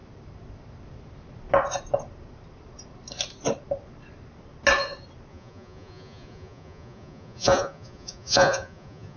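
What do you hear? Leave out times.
A kitchen knife slicing green beans on a wooden cutting board.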